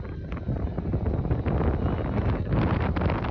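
Wind buffeting the phone's microphone as it swings around on a spinning chain swing ride, growing louder from about half a second in.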